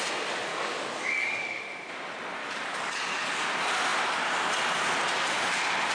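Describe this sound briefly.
Ice hockey game noise on the ice: skate blades scraping and carving the ice in a steady hiss that swells and fades, with sharp clacks of sticks and puck scattered through it and two short high squeaks.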